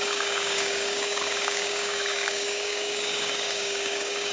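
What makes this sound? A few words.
hand mixer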